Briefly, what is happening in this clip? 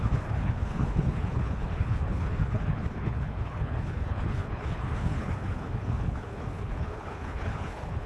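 A car driving on city streets: a steady low rumble of road and wind noise, with wind buffeting the microphone and a few brief swells in the hiss.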